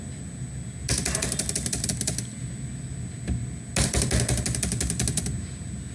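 Computer keyboard keys tapped in two quick runs of clicks, about ten a second, the first about a second in and the second about four seconds in.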